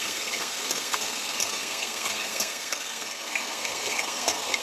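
White electric hand mixer running steadily, its beaters creaming butter and sugar in a glass bowl, with scattered light clicks through the run.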